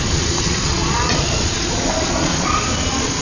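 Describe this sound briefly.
Meat pieces sizzling as they fry in a steel kadai: a steady high hiss.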